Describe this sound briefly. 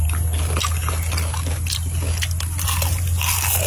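Someone biting and chewing crunchy fried leaves, with many small irregular crunches.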